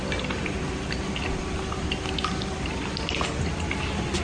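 A man chewing a spoonful of food, with soft wet mouth sounds and scattered small clicks.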